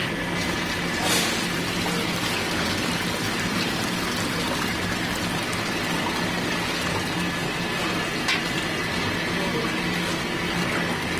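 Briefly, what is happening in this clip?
Soaked rice pouring from a steel bowl into a wide pan of meat broth for Kabuli palaw, with a few clinks of the steel bowl against the pan, over a steady kitchen hum.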